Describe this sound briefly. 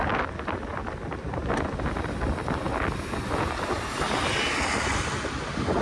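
Wind buffeting the microphone over the low road rumble of an electric scooter riding along a city street, with a few short knocks from bumps.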